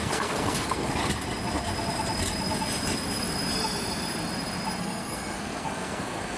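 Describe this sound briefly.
Electric trams running on street track: a steady rumble of steel wheels on rail, with rapid clicks as the wheels pass over joints and points. Faint wheel squeal comes in now and then.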